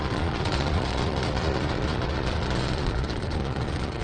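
Starship SN9's three Raptor methane-oxygen engines firing during ascent: a loud, steady rushing noise that does not change.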